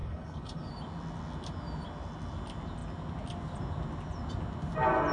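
Train rumbling steadily, with one short blast of a train horn's chord about four and a half seconds in.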